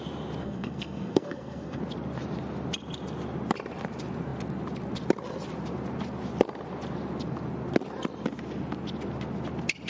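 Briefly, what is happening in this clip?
Tennis rally.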